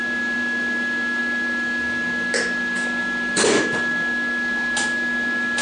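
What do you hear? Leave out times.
A steady machine hum, with a few sharp knocks over it.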